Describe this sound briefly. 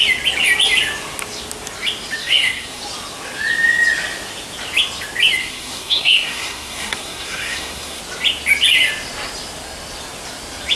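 Red-whiskered bulbul singing.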